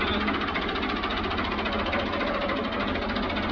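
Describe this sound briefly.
Fiat 640 tractor's four-cylinder diesel engine idling steadily.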